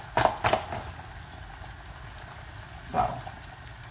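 Flour being shaken out of a paper bag into a large metal pot. There are a few short rustles of the bag in the first second, then a quieter stretch with one more rustle about three seconds in.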